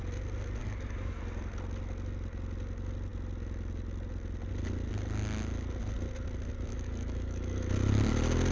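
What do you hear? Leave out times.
BMW F800ST's parallel-twin engine through a Blue Flame twin-port exhaust with both baffles in, running low and steady.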